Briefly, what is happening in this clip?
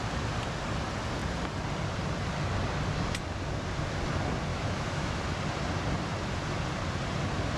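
Steady, loud rush of a waterfall's falling water, with a few faint clicks here and there over it.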